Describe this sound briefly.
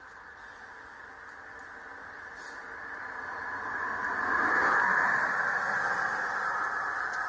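A vehicle passing by.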